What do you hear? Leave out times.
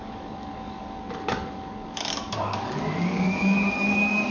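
A steady machine hum broken by a few single knocks.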